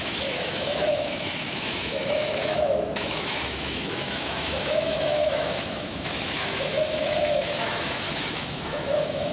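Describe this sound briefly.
Gloria Pro 5 hand-pumped pressure sprayer hissing steadily as it sprays a liquid onto a concrete-caked metal box.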